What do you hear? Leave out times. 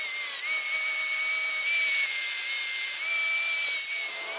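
Corded angle grinder with an abrasive disc grinding rust off a steel plant stand: a steady high motor whine over gritty grinding noise.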